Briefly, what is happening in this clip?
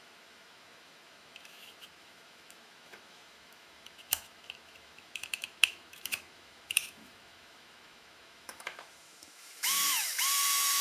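A few small plastic clicks and knocks.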